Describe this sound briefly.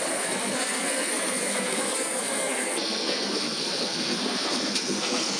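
Potato brush-roller washing and peeling machine running, with potatoes tumbling and rattling over the brush rollers in a steady, loud mechanical clatter.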